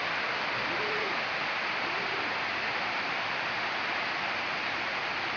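Heavy rain falling steadily on trees, roofs and ground: a dense, even hiss.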